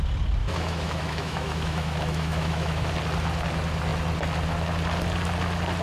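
Wildfire crackling and popping in burning brush and trees, many small sharp pops in a dense crackle, over the steady low hum of an idling vehicle engine that sets in about a second in.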